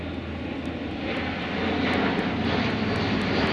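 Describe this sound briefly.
Airbus A400M Atlas's four TP400 turboprop engines and eight-bladed propellers running at display power as the aircraft passes overhead in a steep bank.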